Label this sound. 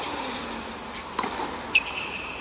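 tennis rally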